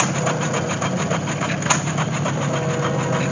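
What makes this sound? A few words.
gas engine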